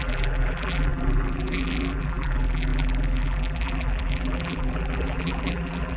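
Steady low rumble of road traffic, with a vehicle engine's hum standing out for a couple of seconds about half a second in.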